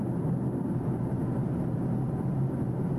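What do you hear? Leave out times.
Steady cabin noise of a jet airliner in flight: engines and air rushing past the fuselage, heard from a window seat.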